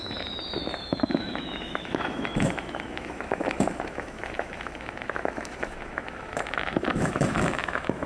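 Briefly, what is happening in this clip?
Distant fireworks going off all through, in an irregular string of bangs, pops and crackles. Several high whistles fall in pitch along the way.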